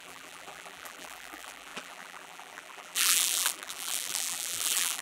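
Small gravel being swept by hand across a perforated metal sieve: two short scraping rustles about three seconds in, after a faint tick.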